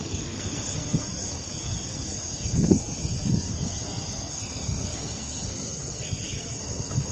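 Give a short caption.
A steady, high-pitched chorus of insects keeps up without a break.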